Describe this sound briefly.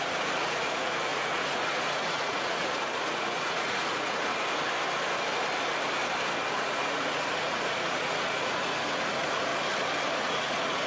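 Simplicity Legacy garden tractor engine running steadily as the tractor drives across a lawn.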